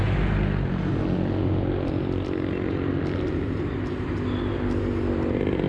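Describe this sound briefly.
Motor vehicle engines running in road traffic, heard close by from a moving bicycle.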